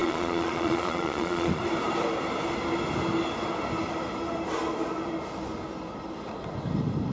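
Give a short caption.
A freight train's covered hopper wagons rolling past at speed: steady wheel-on-rail noise with a sustained whine that drifts slightly lower in pitch, and a few clicks of wheels over rail joints.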